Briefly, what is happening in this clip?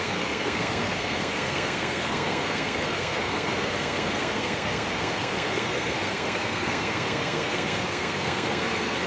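Steady rushing noise of flowing water, even and unchanging throughout.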